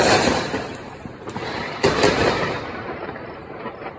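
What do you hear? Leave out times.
Aerial fireworks bursting overhead in sharp bangs.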